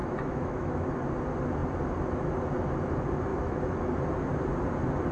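Steady cabin drone inside an Airbus A321 airliner in flight: engine and airflow noise that stays even throughout.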